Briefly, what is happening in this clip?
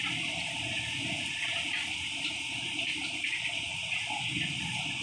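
A steady hiss, with faint light clicks of a steel spoon against a small bowl and the rice pot as milk is spooned over cooked rice.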